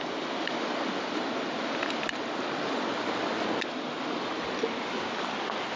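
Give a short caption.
Steady rush of a river's flowing water, with a handful of short sharp clicks spread through it.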